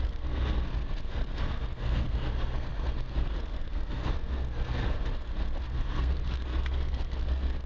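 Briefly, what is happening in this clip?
Off-road 4x4's engine running at low speed over a rough stony track, heard from the vehicle as a steady low rumble with rattles and knocks from the rough ground.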